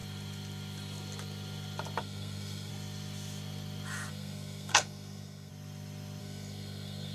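A few short metal clicks and taps from an ECU's metal lid and a screwdriver against its housing as the lid is pried open and swung back, the loudest about five seconds in, over a steady low hum.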